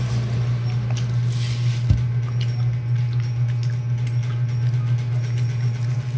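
A steady low hum from a household appliance, with faint small squishing and rustling as a baby handles sticky rice cake in her hands. There is a soft knock about two seconds in and a sharper knock near the end.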